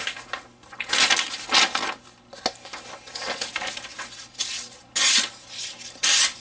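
Hollow-ground CRKT fixed-blade knife slicing through a sheet of paper in several short hissing cuts: a sharpness test of the factory edge.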